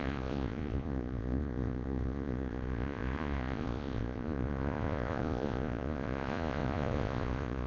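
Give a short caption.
Wind rushing over the microphone of a handlebar-mounted camera on a moving bicycle: a steady low rumble.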